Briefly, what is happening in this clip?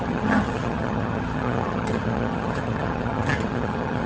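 Small knife and gloved hands working a bass skin loose at the tail on a stainless steel table: scattered light clicks and taps at an irregular pace, over a steady low hum.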